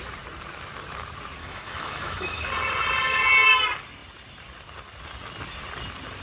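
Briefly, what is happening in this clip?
Road traffic rumble, with a vehicle horn sounding one long honk.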